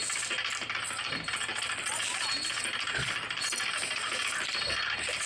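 Insects in the trees making a fast, steady ticking chirr. A couple of soft low thumps come about two and a half seconds in and near the end.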